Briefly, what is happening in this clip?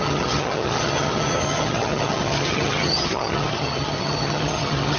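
Nursery tray-seeding line running: a steady machine noise with repeated knocks and clatter from the tray destacker, roller conveyor and gear motor.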